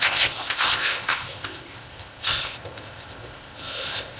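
Thin kami origami paper rustling and crackling as a corner is folded to the centre and the crease is pressed flat by hand, with several short crisp crinkles.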